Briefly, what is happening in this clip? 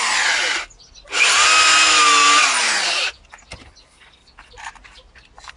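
Handheld electric drill boring into a wooden frame.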